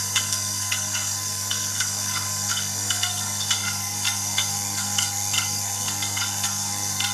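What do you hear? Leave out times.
A homemade Farnsworth fusor running under high voltage with its grids glowing: a steady electrical hum with fast, irregular ticking and crackling over it.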